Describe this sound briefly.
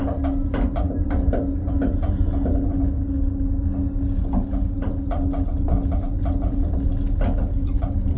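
Running noise heard inside a small aerial cable car cabin as it travels along its cable: a steady low rumble and hum with light rattling clicks.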